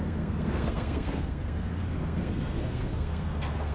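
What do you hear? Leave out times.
A boat's motor running steadily with a low hum, under wind buffeting the microphone and the wash of water.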